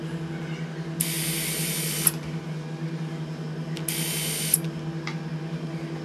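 Powered surgical drill run in two short bursts, about a second and then about half a second, driving fixation pins through the femoral sizing guide into a saw-bone femur.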